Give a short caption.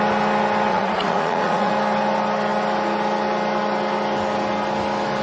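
Arena goal horn blaring a long, steady, unchanging chord over a cheering crowd, the signal of a home-team goal.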